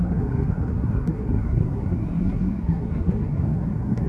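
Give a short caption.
Steady cabin noise inside an Airbus A330 airliner in flight: an even, deep rumble of engines and airflow with a faint steady whine above it.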